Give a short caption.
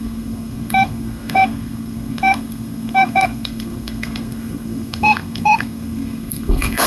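LG Helix MT310 flip phone's keypad beeping as its menu buttons are pressed: about twenty short, single beeps, mostly at one pitch with a few at another, over a steady low hum.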